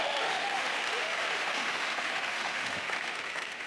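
A large audience applauding, with a few voices calling out near the start; the applause gradually dies down.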